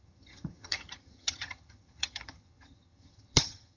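Irregular clicks and taps from the plastic CO2 magazine of a Crosman AK-1 air rifle being handled, its two CO2 cartridges just fitted, with one sharper, louder click near the end.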